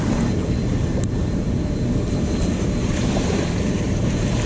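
Wind buffeting the microphone in a steady low rumble, over small waves lapping and splashing against a muddy riverbank.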